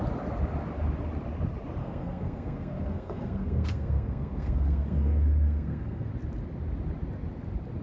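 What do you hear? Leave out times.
City street traffic: a steady wash of road noise.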